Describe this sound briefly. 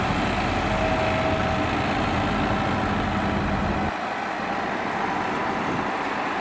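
Dresser motor grader's diesel engine running while the grader works its blade through dirt: a steady mechanical rumble.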